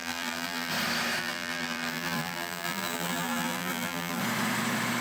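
Porter-Cable jobsite table saw running at speed while ripping a board stood on edge lengthwise through the blade. It is a loud, steady motor-and-blade whine whose low hum shifts slightly about halfway through.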